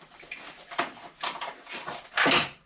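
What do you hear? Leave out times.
Hand tools and engine parts clanking, clicking and rattling at irregular intervals.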